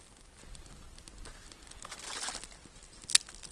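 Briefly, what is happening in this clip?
Small stick fire crackling in a folding firebox stove, with scattered sharp pops.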